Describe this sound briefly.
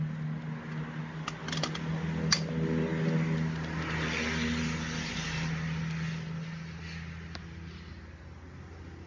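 A motor vehicle passes by.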